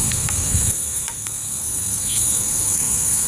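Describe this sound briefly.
Insects trilling in a steady, high-pitched chorus, with scattered faint clicks.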